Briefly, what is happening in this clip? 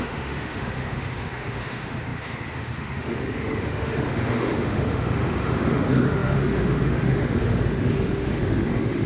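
Riding noise from a motorcycle on the move: wind rushing over the microphone mixed with engine and tyre noise.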